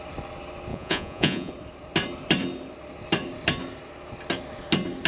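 Hammer striking a steel pin in an air seeder cart's hitch to drive it out so the cart can be unhooked: sharp, ringing metal-on-metal blows, mostly in pairs, starting about half a second in.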